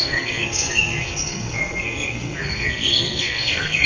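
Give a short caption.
Common blackbirds singing at dawn.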